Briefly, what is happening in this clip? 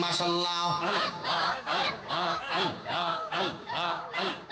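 A man's voice holds a long sung note.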